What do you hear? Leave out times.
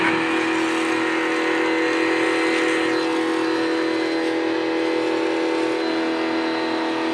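Kawasaki ACK 302 electric pressure washer running steadily, its motor and pump giving a constant whine over the hiss of the water jet spraying onto a car.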